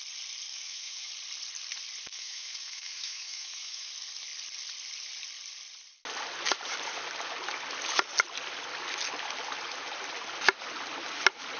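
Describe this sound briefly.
Steady rushing noise of running water.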